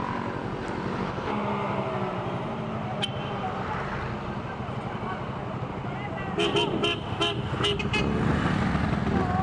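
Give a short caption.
Suzuki motorcycle engine running at low speed among other motorcycles.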